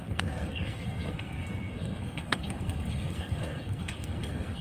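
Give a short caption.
Saluyot (jute mallow) leaves and stems rustling, with several sharp snaps as they are picked by hand, over a steady low rumble.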